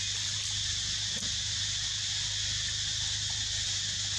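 Steady background ambience: an even, high-pitched hiss over a low steady hum, with a couple of faint clicks in the first second and a half. No monkey calls are heard.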